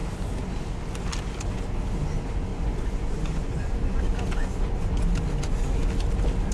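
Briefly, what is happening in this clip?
A motor vehicle running steadily, heard from on board: a low engine and road rumble with a constant hum.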